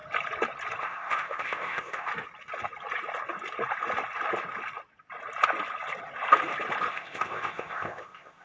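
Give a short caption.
Shallow pond water splashing and sloshing as a person wades and moves at the water's edge.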